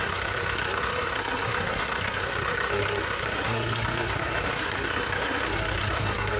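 Tractor engine running steadily, its low pitch shifting up and down in steps every second or so.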